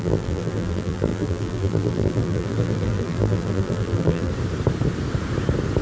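Space Shuttle ascending under its solid rocket boosters and main engines, heard from far away: a low, steady rumble with scattered sharp crackles.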